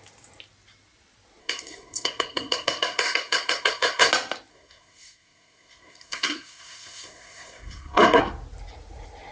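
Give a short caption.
Black plastic slotted spatula scraping and knocking against a ceramic baking dish and a china plate while a pasta gratin is served.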